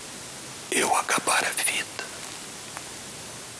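A man's breathy, whispered gasps and exhalations, starting a little over half a second in and lasting about a second, ending with a small click. They are acted as a dying man's last breaths; otherwise near silence.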